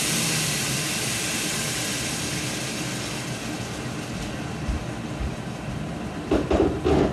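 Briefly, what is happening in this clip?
Liquid poured from a stainless kettle into a hot stockpot of cooking ground chicken, hissing and steaming.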